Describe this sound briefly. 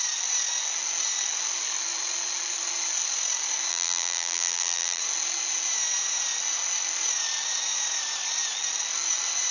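Power-tool motor driving a homemade wood lathe, a steady high whine with a rubbing hiss as sandpaper is held to the spinning wood. Its pitch dips slightly a few times as the work loads the motor.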